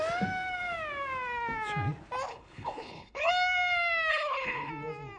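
Baby crying hard: two long, drawn-out wails, each rising and then falling away, with short broken sobs between them.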